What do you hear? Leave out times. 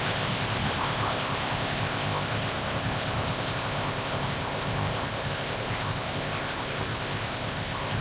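Heavy rain pouring down steadily.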